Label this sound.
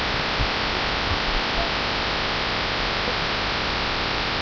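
microphone hiss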